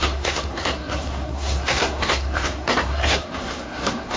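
A tarot deck being shuffled by hand: a run of soft, irregular card clicks, about three a second.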